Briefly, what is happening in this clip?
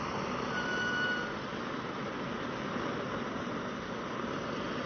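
Kerosene pressure stove burner lit and burning with a steady, even rushing noise.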